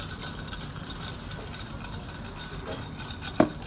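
Steady low hum of restaurant room noise with faint clatter, broken by a single sharp knock about three and a half seconds in.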